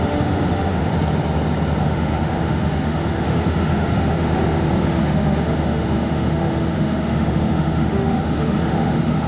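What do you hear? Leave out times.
Maxxi Bimo combine harvester's engine and threshing machinery running steadily while harvesting rice, a continuous loud drone with a dense mechanical rattle.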